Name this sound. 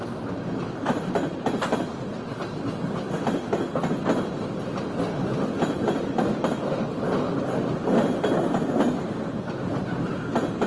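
freight train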